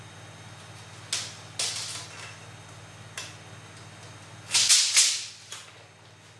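Short scraping strokes of hand work on a wooden board, over a steady low machine hum that cuts off about five seconds in, just as the loudest pair of strokes sounds.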